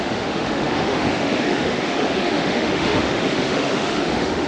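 Surf washing up the beach: a steady rush of small breaking waves.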